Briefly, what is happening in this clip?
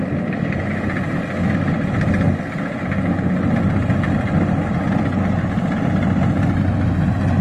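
Rice combine harvester engine running steadily with a constant low hum.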